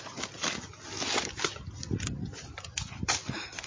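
Woven plastic shopping bag rustling and crinkling as a hand rummages in it, with irregular small knocks and bumps.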